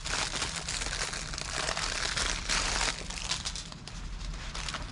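Crinkling and rustling of a thin plastic parts bag being handled and opened with gloved hands, in an irregular crackly run that is busiest in the middle.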